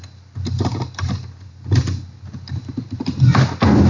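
Typing on a computer keyboard: several short runs of key clicks, the last run near the end the loudest.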